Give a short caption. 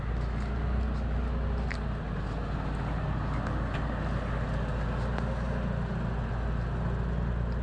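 Tractor's diesel engine running steadily under heavy load as it drags a loaded Fliegl dump trailer through deep mud.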